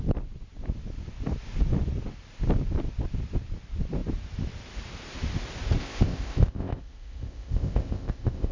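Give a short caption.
Strong, gusty storm wind buffeting the microphone in uneven rumbling blasts.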